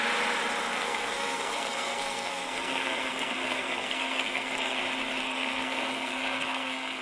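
Drill of a drilling-resistance test rig boring a thin bit into a weathered stone block, running steadily with a grinding whirr that fades out near the end. Past the hard surface crust the bit is running through softened, crumbly stone that gives it little resistance.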